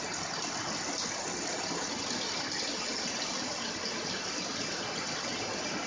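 Heavy rain falling steadily, splashing on wet concrete, with a stream of runoff pouring into a plastic bucket as it fills.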